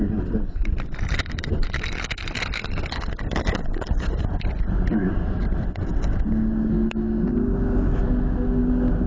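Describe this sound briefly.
A steady low rumble under muffled voices.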